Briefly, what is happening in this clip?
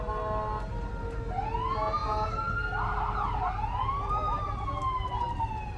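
Emergency-vehicle siren sounding.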